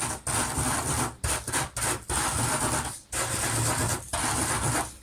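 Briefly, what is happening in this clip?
A stick of coloured chalk being rubbed hard into a mound of salt on a sheet of paper, grinding the grains in a grainy rasp. It goes in quick repeated strokes with short breaks between them, the chalk wearing down to tint the salt.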